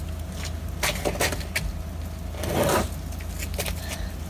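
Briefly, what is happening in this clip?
Snow and ice scraped and crunched on a wooden deck by a child working with a plastic snow pusher.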